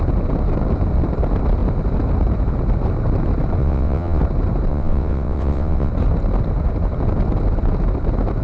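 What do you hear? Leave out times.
Steady road rumble and wind buffeting on a camera mounted in the front wheel well of a lifted Toyota Tundra as it drives.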